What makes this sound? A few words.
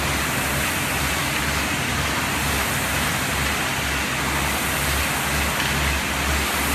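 rowing machine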